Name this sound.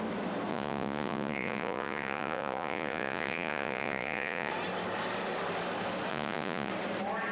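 race car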